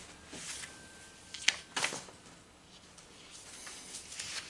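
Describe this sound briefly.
Book pages being leafed through: soft paper rustling with a few light clicks and taps.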